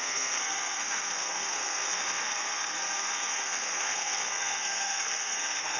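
Drill press running, its twist bit boring a small hole into a die-cast metal clock part that is to be tapped for a screw. There is a steady whine that settles about half a second in, then glides down as the motor winds down and stops at the very end.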